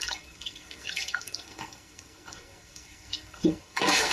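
Hands swishing and lifting chopped banana-stem pieces in a bowl of water, with small drips and splashes, then a louder splash about four seconds in as water is poured off the bowl.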